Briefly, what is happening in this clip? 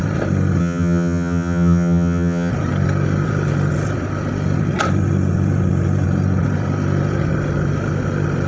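Hitachi mini excavator's diesel engine idling steadily, a constant low hum with no revving.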